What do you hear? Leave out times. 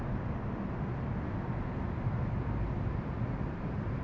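Steady low rumble of city traffic noise, even and unbroken.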